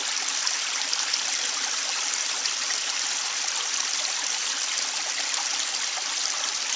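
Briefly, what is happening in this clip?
Mountain stream flowing: a steady, even rush of running water with no breaks or changes.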